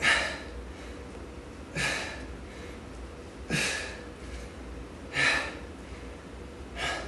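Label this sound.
breathing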